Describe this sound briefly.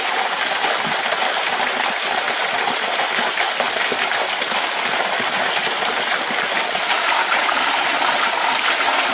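Thin stream of a waterfall splashing steadily into the rock pool below, a light, even rush of water. The falls are running with very little water.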